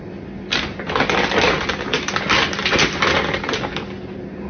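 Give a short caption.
Plastic bag of beef fajita strips crinkling and crackling as it is handled and shaken out over the pan, in two spells of rapid irregular crackles with a short pause between.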